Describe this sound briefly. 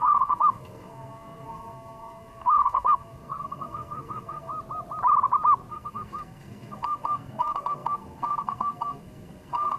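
Zebra dove (perkutut) singing.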